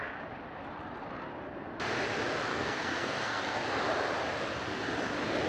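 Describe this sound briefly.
F-35A Lightning II's single F135 turbofan at takeoff power without afterburner, a loud continuous jet noise as the fighter rolls down the wet runway and lifts off.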